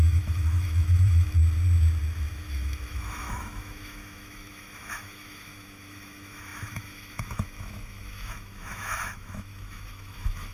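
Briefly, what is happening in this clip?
Wind buffeting an action camera's microphone in heavy low rumbles that come and go, over a steady hiss of wind and water on a choppy lake, with scattered sharp knocks.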